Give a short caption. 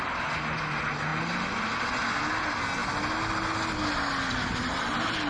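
Car engine being revved up and down repeatedly over a continuous tyre squeal as the car drifts.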